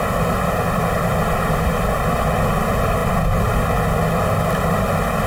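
Steady background hiss with a faint, even hum: room tone in a pause in the talk.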